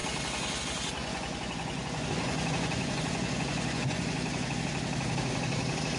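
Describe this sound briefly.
Homemade bandsaw mill running steadily as its blade rips through a teak log, a continuous machine drone mixed with the hiss of cutting.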